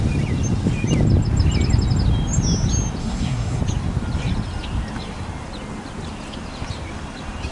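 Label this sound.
birds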